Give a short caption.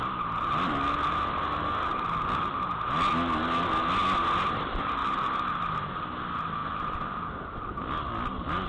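Dirt bike engine heard close up, revving up and falling back again and again as it rides the track, with a few short knocks through the ride.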